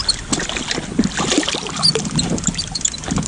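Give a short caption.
Water slapping and lapping against a kayak's hull while a hooked catfish splashes at the surface beside it: an irregular run of small splashes and knocks.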